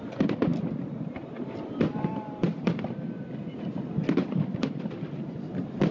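Aerial firework shells bursting: about ten sharp bangs in irregular clusters, some in quick pairs and triples, over a steady background murmur with faint voices.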